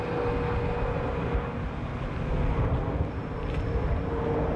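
Steady low rumble of street traffic, with a constant mid-pitched hum running through it.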